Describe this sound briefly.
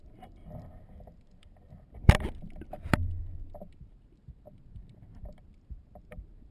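Muffled underwater sound through an action-camera housing.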